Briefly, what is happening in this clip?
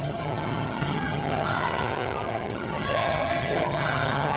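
Volleyball being played in a reverberant gymnasium: sharp smacks of the ball being hit, several times across the rallies, under players calling out and spectators' voices.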